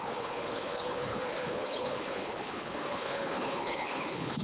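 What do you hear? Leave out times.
A faint, steady, insect-like buzz holding one slightly wavering pitch.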